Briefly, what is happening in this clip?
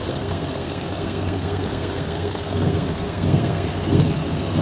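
Spiced onion masala frying in mustard oil in a pan, a steady sizzling hiss as raw chicken pieces are laid into it, with a low pulsing rumble underneath.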